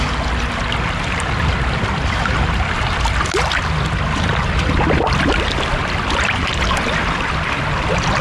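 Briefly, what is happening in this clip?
Shallow stream running over stones, with a steady rush of water, heard from a camera at the waterline. Wading dogs slosh and splash close by.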